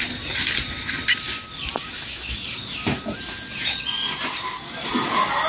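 An insect, most likely a cricket, trilling steadily on one high note, cutting off shortly before the end. A few faint clicks and bird chirps come near the end.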